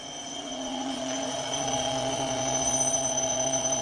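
Three-phase spindle motor of a PM-727M milling machine, fed by a variable frequency drive, spinning up over about the first second and then running at a steady commanded speed of 2000 rpm with a steady hum and whine. The drive shows about 34 Hz output.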